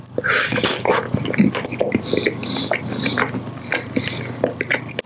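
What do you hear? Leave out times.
Close-miked mouth sounds of chewing gum: wet, irregular clicks and smacks in quick bursts, with a few louder bursts.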